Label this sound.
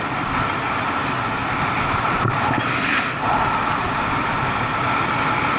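road noise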